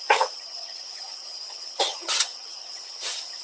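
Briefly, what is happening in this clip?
Machete slashing through grass and brush.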